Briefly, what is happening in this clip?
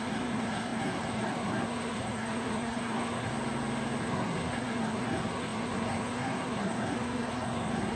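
Small metal lathe running steadily, its motor and spindle giving a constant hum, while a carbide tool turns a groove into the HP-85's tape-drive capstan to seat an O-ring.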